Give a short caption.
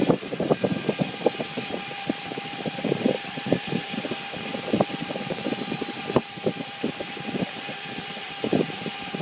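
CNC router spindle running with a steady high whine while its bit cuts into a square wooden beam held in a rotary axis, giving an irregular, rough, crackling cutting noise that swells and fades as the tool works along the wood.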